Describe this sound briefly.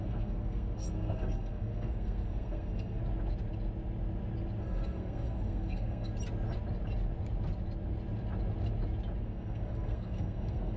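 Caterpillar motor grader's diesel engine running steadily under load, heard from inside the cab, with scattered faint clicks and rattles.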